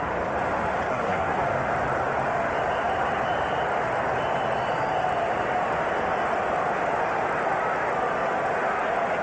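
Steady noise of a large baseball crowd in the stands, holding at one level throughout.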